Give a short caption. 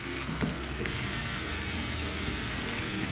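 Shrimp and chopped onion sizzling in hot oil in a nonstick frying pan, stirred with a plastic spatula.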